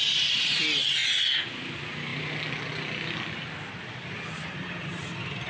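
Gas brazing torch flame hissing steadily while heating a copper capillary tube joint, then cut off abruptly about one and a half seconds in. A quieter low rumble of background noise remains after that.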